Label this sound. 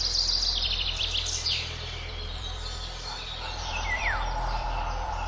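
bird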